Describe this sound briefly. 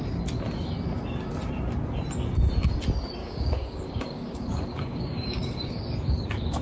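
Small clicks and taps of a paring knife cutting fruit over a plate.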